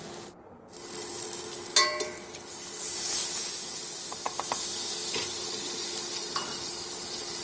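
Chopped onion sizzling as it fries in hot oil and margarine in a pan, stirred with a spoon that clicks against the pan now and then. The sound briefly drops out about half a second in.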